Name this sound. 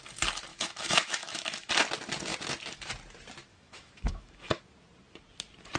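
card pack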